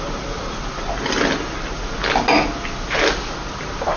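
Wine being sipped and tasted in the mouth, with faint slurping and breathing sounds, and a single sharp knock about halfway through as a wine glass is set down on a wooden table.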